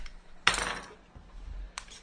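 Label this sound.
food chopper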